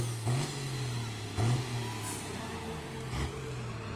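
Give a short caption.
Dodge pickup's Cummins inline-six turbodiesel at full throttle pulling a sled, held at high revs with a high turbo whistle over it, its pitch wavering under load.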